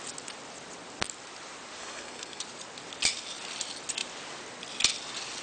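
.22 dummy rounds being dropped one by one into the Remington 550-1's tube magazine: three sharp clicks about two seconds apart, the later two with a short rattle, and a few fainter ticks between them.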